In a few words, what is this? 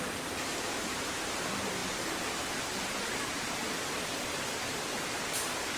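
ambient noise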